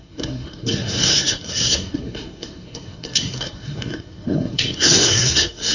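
Close-up mouth sounds of chewing chicken feet and rice eaten by hand, in irregular wet bouts, loudest about a second in and again around five seconds in.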